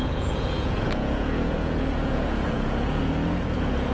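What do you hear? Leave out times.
Motorcycle riding in heavy truck traffic: a steady rumble of engine and wind noise, with wavering engine notes and the drone of trucks passing close alongside.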